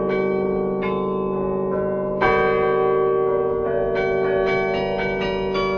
Namur, Belgique - Namur carillon
Recording of the Namur carillon inside the tower, on the evening of the terrible tempest, 2010, july 14. The player is Thierry Bouillet.